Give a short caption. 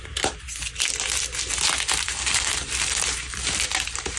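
Blocks of lightly dyed gym chalk being crushed: a continuous run of small sharp cracks and crumbling.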